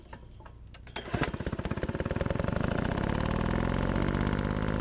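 An engine firing unevenly and weakly, then catching about half a second in and running up to a steady, fast beat.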